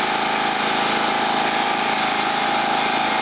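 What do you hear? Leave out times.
John Deere LX176 lawn tractor's 14 OHV engine running steadily while the tractor plows slush, with a steady whine over the engine note.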